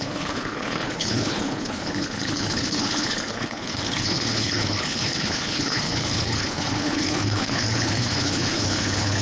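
Honda 305 motorcycle's parallel-twin four-stroke engine running as the bike approaches, growing louder over the last few seconds.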